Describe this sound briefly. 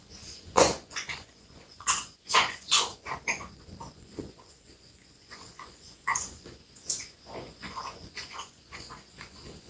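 Close-miked chewing of a hot dog in a soft bun: wet mouth clicks, smacks and soft squishing in an irregular stream.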